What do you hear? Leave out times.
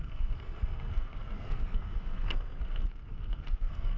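Wind buffeting the microphone and a steady low rumble, as from a camera carried on a mountain bike riding over trail.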